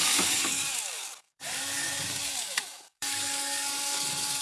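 Ryobi cordless screwdriver whirring in three short bursts as it backs screws out of a steel computer case. The first burst drops in pitch and the last holds a steady pitch.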